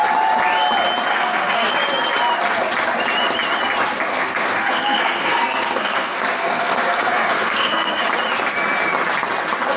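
Audience applauding and clapping steadily, with whistles and cheers over it.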